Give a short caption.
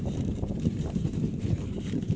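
Wind buffeting the microphone on a moving dog sled, a steady uneven rumble, over the rushing hiss of the sled sliding across snow.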